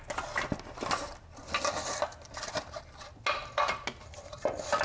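Engine valve cover being wiggled free of the cylinder head past the wiring and oil filler neck: scattered clicks, knocks and scrapes of hard parts against each other, with two sharp knocks in the second half.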